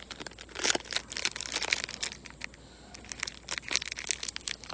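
Packaging crinkling and crackling in irregular bursts as it is handled, while items are taken out of a box of fishing lures.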